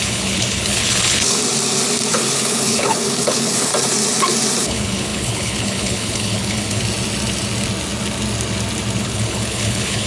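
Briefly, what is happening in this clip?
Korean fish cakes and vegetable strips sizzling in hot oil in a nonstick frying pan while being stir-fried with a wooden spatula, with a few sharp taps of the spatula on the pan. The sizzle jumps and drops in strength several times.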